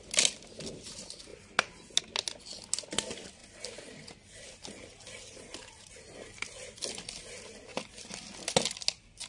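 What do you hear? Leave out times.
Malta oranges being peeled by hand, the rind tearing away in a run of short, irregular crackles and snaps.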